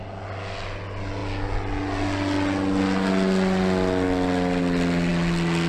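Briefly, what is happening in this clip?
Single-engine propeller light airplane flying low overhead just after takeoff. Its engine and propeller drone grows louder and drops steadily in pitch as it passes.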